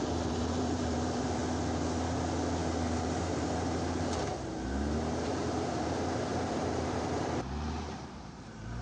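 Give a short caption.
JCB 3DX backhoe loader's diesel engine running under working load while it digs and pushes dirt and rock.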